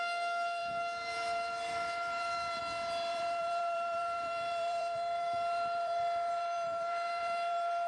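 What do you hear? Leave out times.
Federal Signal 2001-130 rotating electromechanical siren sounding its steady alert tone in a siren test.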